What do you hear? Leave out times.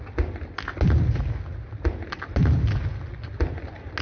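Firework shells of a Bolognese-style battery going off in a steady sequence.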